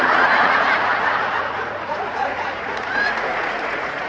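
Audience laughing, loudest at the start and slowly dying down.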